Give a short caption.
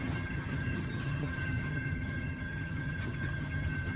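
Double-stack intermodal well cars rolling past close by: a steady heavy rumble of steel wheels on rail, with clicks and clacks over the joints. A steady high ringing tone runs underneath throughout.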